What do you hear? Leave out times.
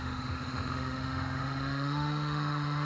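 Snowmobile engine running steadily under way on a trail.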